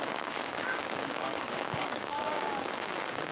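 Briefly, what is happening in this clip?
Rain falling close to the microphone: a steady, dense crackle of small drop impacts, with faint distant shouts from the field.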